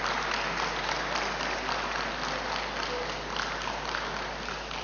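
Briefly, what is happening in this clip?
Audience applauding.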